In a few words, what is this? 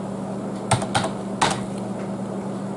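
computer keyboard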